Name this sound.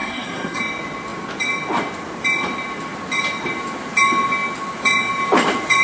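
train bell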